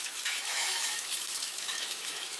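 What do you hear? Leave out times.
Shallot bread dough deep-frying in a wide pan of hot oil: a steady sizzle.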